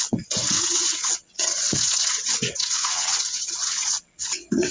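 A hand kneading and squeezing a coarse, damp urad dal bari mixture in an aluminium bowl: repeated wet crunching and squishing strokes with brief pauses, loudest about two seconds in.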